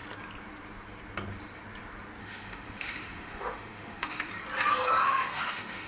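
Metal spatula stirring water into spinach paste in a kadai, scraping and tapping against the pan. A louder, wet scraping stretch comes about four and a half seconds in.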